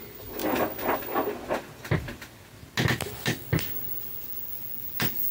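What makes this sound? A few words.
washing machine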